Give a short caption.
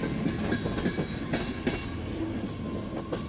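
Long passenger train of couchette coaches rolling past, its wheels clattering rhythmically over the rail joints over a low rumble.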